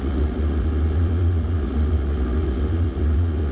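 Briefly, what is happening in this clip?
Piper PA-28 Archer II's four-cylinder Lycoming engine and propeller running at a steady cruise, heard inside the cabin in flight as a loud, even drone with a deep hum.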